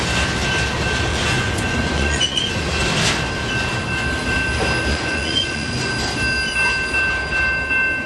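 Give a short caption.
Double-stack container well cars rolling past: a steady rumble of steel wheels on rail with scattered clicks over the rail joints and a steady high-pitched wheel squeal.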